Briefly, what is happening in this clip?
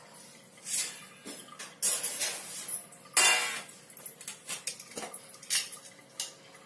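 Metal cookware clinking and clattering as a pressure cooker, its lid, a ladle and a steel bowl are handled: a string of separate knocks and clinks at uneven intervals.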